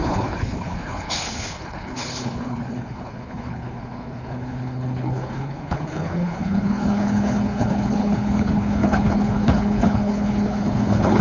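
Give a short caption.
Freightliner M2 rear-loader garbage truck.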